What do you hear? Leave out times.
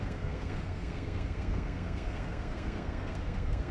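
Wind buffeting the microphone over open water, with a faint steady hum underneath.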